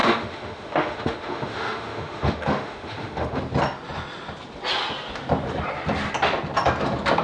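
Irregular knocks, clicks and rustling of someone moving about a dark room and handling a door, the sharpest knock about half a second in.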